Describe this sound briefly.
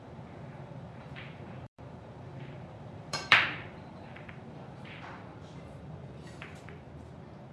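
Break shot in Chinese eight-ball (heyball).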